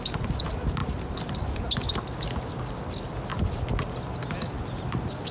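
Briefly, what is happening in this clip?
A basketball bouncing on an outdoor court, with irregular thuds.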